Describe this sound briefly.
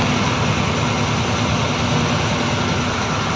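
Steady engine and road noise from inside a vehicle driving on a wet road.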